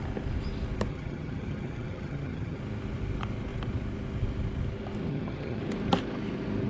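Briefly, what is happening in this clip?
A steady low motor hum of unchanging pitch, with a few light clicks from small valve parts and O-rings being handled.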